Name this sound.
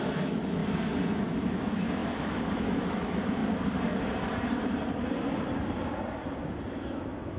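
aircraft engine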